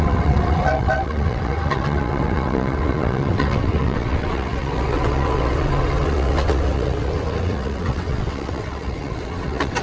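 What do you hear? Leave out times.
Diesel locomotive engine rumbling, with several short horn toots.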